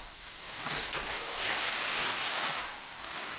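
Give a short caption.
Rustling and a few knocks from people moving about in a camper van and stepping out of its side door.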